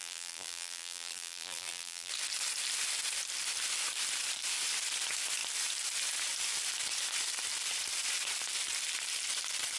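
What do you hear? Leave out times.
An egg frying in a hot pan: a steady sizzle with frequent small pops and crackles.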